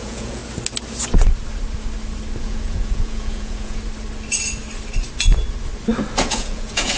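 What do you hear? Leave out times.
Kitchenware at a sink clinking and knocking: a handful of separate sharp clicks and clunks of dishes and utensils.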